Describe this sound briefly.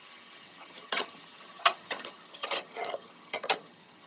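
Metal hand tools handled on a plywood truck-bed floor.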